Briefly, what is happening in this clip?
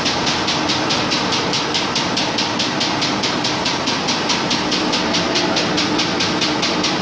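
CHM paper sheeter running steadily: continuous machine noise with a fast, even clatter and a hiss from the rollers and cutting section.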